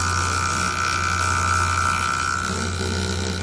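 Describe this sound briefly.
Small electric drive of a fluid-driven catheter system whirring steadily while it bends the catheter shaft, its tone changing a few times as the motion changes.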